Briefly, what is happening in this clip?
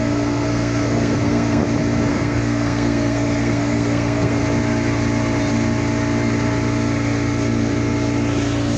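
Pontoon ferry boat's motor running at a steady speed with a constant drone, over the rushing wash of its wake.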